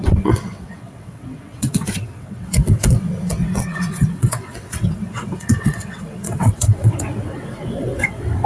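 Irregular, scattered clicks and taps of a computer keyboard and mouse being typed on and clicked, over a faint steady low hum.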